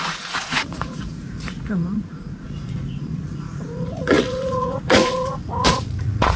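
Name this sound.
chicken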